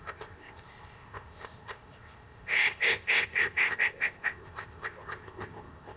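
Mallard ducks calling, with scattered soft quacks and, about two and a half seconds in, a loud run of about eight quick quacks that get quieter one after another.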